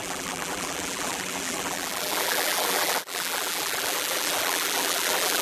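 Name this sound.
waterfall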